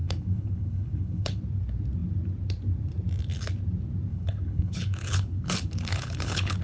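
Plastic wrap on an L.O.L. Surprise toy ball being handled and peeled: a few sharp clicks, then crinkling and tearing from about three seconds in, busiest near the end.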